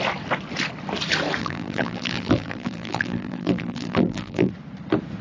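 Irregular knocks, clunks and splashes from a small boat as the stern anchor and its lines are worked, several sharp knocks a second, unevenly spaced.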